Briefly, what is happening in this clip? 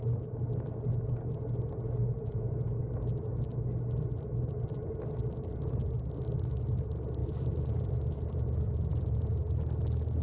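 Twin Pratt & Whitney PW127 turboprop engines of an ATR 72-600 heard inside the passenger cabin.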